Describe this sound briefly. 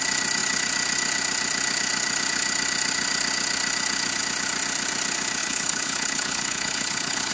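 VW Transporter T6 2.0 TDI four-cylinder turbodiesel idling steadily, heard from the open engine bay.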